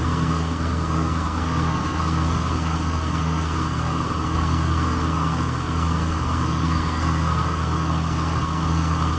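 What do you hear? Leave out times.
Twin piston engines and propellers of an L-26B (Aero Commander) droning steadily in cruise flight, heard from inside the cockpit, with a slow, regular pulsing running through the drone.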